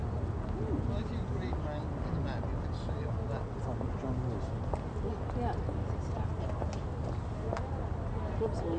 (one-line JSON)
{"title": "London Borough of Newham, UK - walk from Pudding Mill Lane train station to Olympic view platform", "date": "2012-03-14 12:18:00", "latitude": "51.54", "longitude": "-0.02", "altitude": "7", "timezone": "Europe/London"}